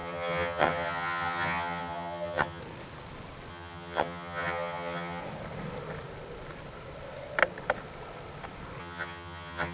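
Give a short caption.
Steady rushing and rustling on the microphone of a camera riding a balloon's flight string in ascent, with sharp clicks and knocks from the swinging payload scattered throughout, a few of them loud.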